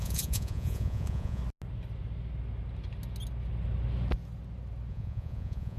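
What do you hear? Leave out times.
Socket ratchet clicking in short bursts as new studs, each locked with two nuts, are run into a Detroit Series 60 exhaust manifold. Under it, the steady low drone of an idling engine.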